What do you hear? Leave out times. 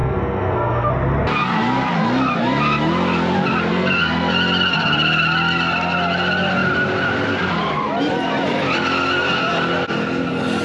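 Car tyres squealing in a long burnout, with the engine running underneath and a crowd shouting.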